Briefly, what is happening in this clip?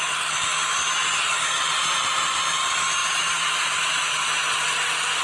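Electric angle grinder running steadily with a sanding disc against the steel knife blade, a continuous hissing grind with a thin high whine.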